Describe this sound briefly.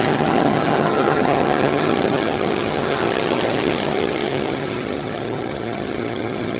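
Small boat's outboard motor running.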